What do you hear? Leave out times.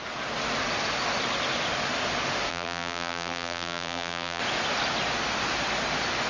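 Shallow stream rushing over rocks and small riffles.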